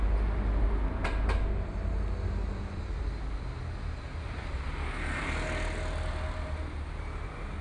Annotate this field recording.
Walking in the underpass, Traffic Noise, Zoom H4n+ Soundman OKM II